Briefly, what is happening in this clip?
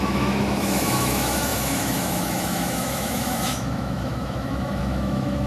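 Heavy loaded trucks' diesel engines labouring up a steep dirt hill, growing louder as they approach.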